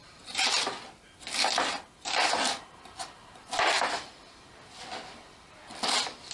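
Chef's knife slicing a green bell pepper into strips on a plastic cutting board: about half a dozen crisp cuts a second or so apart. Two of them end in a sharp knock of the blade on the board.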